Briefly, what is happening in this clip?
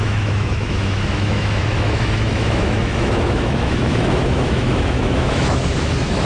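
Heavy wind rushing over the microphone of a riding motorcycle, with the BMW S1000RR's inline-four engine running underneath at steady cruising revs.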